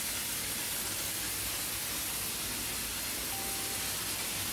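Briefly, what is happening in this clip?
Steam car-wash wand spraying steam onto a car's bodywork: a steady loud hiss.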